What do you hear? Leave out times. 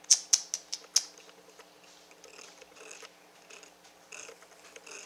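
4½-week-old Saint Bernard puppies wrestling on fleece bedding in a wooden whelping box: quick clusters of sharp clicks and scratches from their claws and scuffling.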